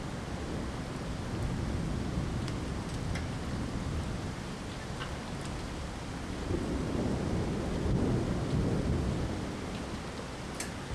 Rue de la Capitale, Marseille, France - Marseille - Quartier du Roucas Blanc - 1 heure d'orage en résumé en quelques minutes.
Marseille - Quartier du Roucas Blanc
Cette nuit, la Bonne Mère s'illumine au rythme des éclairs.
1 heure d'orage en résumé en quelques minutes.
Zoom F3 + Neuman KM184